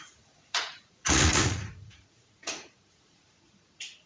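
A wooden interior door banging shut: a light click, then a loud double bang about a second in that dies away briefly, and a softer knock after it.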